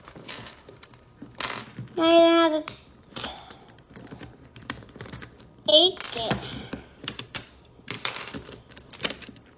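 Plastic pieces of a magnetic 4x4 speed cube clicking and snapping as it is pulled apart piece by piece, in many quick irregular clicks. A child's voice sounds twice, a short held hum about two seconds in and a brief vocal sound about six seconds in.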